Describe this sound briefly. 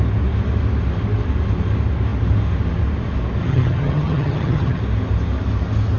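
Steady low background rumble with a faint hiss.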